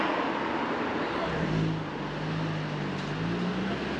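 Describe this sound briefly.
Street traffic: a car passes close by.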